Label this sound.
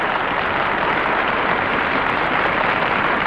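audience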